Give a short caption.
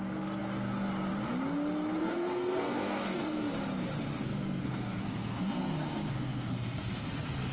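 Engine of a motorized fire-drill rig running and accelerating down the track.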